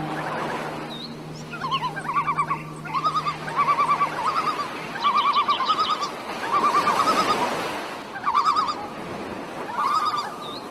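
Soundtrack of mixed sounds: low sustained tones that stop about halfway through, and from about one and a half seconds in, short trilled animal calls, each a quick run of pulses, repeating about every second and a half.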